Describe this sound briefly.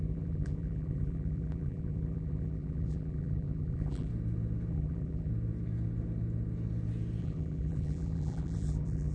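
Steady low electrical hum.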